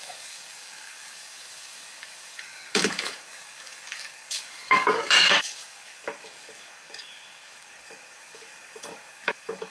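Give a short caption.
Metal kitchen tongs clicking and clinking while serving pieces of glazed meat into a ceramic dish, with a few louder clunks of utensils and food against the dish.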